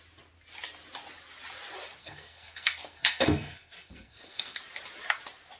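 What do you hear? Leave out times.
A shotgun being handled.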